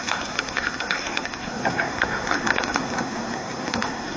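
A cat eating right at the microphone: irregular sharp clicks and smacks of chewing, a few louder ones near the start and near the end.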